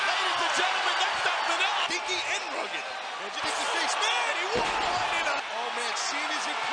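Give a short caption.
Wrestling arena crowd shouting and yelling throughout, broken by a few heavy thuds of bodies hitting the ring mat.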